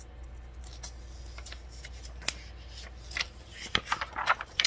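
Paper rustling and soft clicks from the pages of a picture book being handled, busiest in the last second or so, over a faint steady low hum.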